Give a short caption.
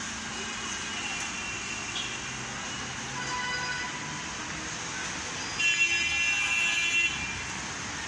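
Busy city street traffic: a steady noise of engines and tyres with car horns sounding several times.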